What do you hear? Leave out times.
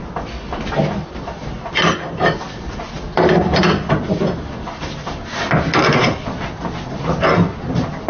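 Metal hand tools clanking and scraping against a Golf MK4 power-steering rack as its inner tie rods are taken off.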